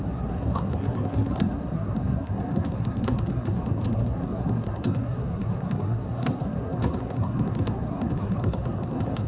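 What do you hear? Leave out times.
Typing on a Logitech K380 Bluetooth keyboard's round, low-profile scissor keys: a quick, uneven run of soft key clicks with a few louder taps.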